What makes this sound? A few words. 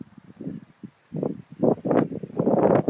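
wind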